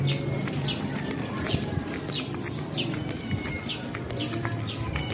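A bird chirping over and over, short high notes that fall in pitch, repeating about every two thirds of a second. A low steady hum sits underneath and fades out about halfway.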